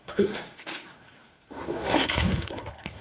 Επαρ.Οδ. Τριαντάρου-Φαλατάδου, Τήνος, Ελλάδα - Debris of old aqueduct
Debris recording at the place of the old aqueduct by the the soundscape team of E.K.P.A. university for for KINONO Tinos Art Gathering.
Recording Equipment: Ζoom Η2Ν